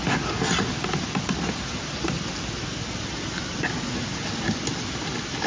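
Cardboard box and wooden prop stick being handled: faint scattered clicks, taps and rustles, about nine in six seconds, over a quiet low background.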